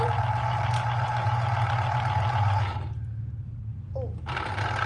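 Electric citrus juicer's motor whirring as an orange half is pressed onto the spinning reamer. It stops about three seconds in when the pressure comes off, then starts again near the end as the fruit is pressed down once more.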